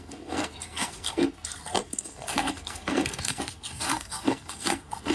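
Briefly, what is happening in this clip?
Thin, clear ice being bitten and chewed.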